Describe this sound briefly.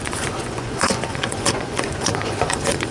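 White slime being squished and pulled apart by hand close to the microphone.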